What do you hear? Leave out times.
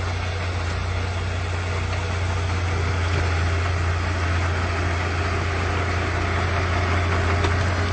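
Komatsu D31A bulldozer's diesel engine running steadily with a low, even drone.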